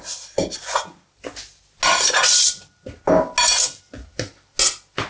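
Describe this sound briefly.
Stainless-steel mixing bowl being handled and tipped as bread dough is eased out onto a floured wooden worktop: a string of irregular scrapes, knocks and light metal clinks, with soft pats of hands on the dough.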